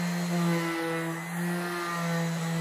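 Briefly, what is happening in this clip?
Worx random orbital sander running on a wooden panel with 120-grit paper: a steady motor hum that wavers slightly in pitch and level as the sander is pushed across the wood.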